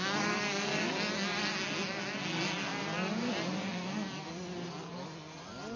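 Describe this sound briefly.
A pack of 65cc two-stroke motocross bikes revving together, many engine notes rising and falling against each other as the riders work the throttles.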